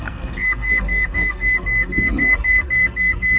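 Ferrari 458's dashboard warning chime beeping repeatedly at about three short beeps a second, starting about half a second in, after a single click. The chime comes with the ignition switched on, and the cluster shows a door-open warning.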